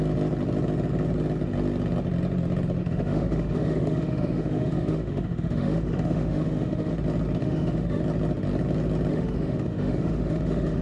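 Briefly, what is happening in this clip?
Kawasaki Ninja ZX-9R's inline-four engine breathing through an SC Project slip-on silencer.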